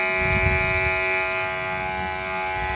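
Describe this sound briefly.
The small built-in compressor of a Worx WX742 Maker X 20V airbrush running with a steady buzz.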